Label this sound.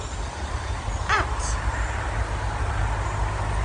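bird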